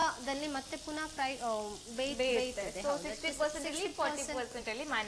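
Food sizzling as it fries in oil in a frying pan on a gas hob, with a woman talking over it throughout.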